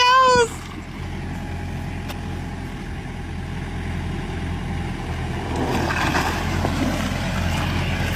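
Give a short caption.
A vehicle engine running steadily at a low pitch.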